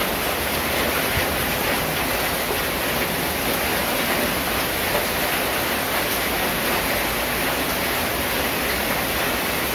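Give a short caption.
Steady rain pattering on a corrugated zinc roof, an even hiss.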